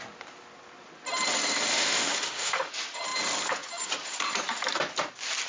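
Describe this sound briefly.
Industrial sewing machine stitching fabric.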